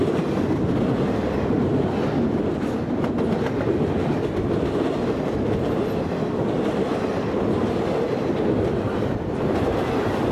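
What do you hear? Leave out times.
Double-stack container cars of a freight train rolling past close by: a loud, steady rumble of steel wheels on rail.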